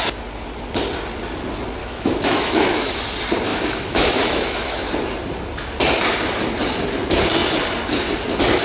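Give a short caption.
Thuds of kicks and punches landing on a freestanding punching bag, with footsteps on a tiled floor, over a steady rushing noise.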